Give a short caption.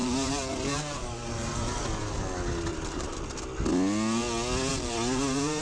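A 2003 Yamaha YZ125's single-cylinder two-stroke engine riding hard.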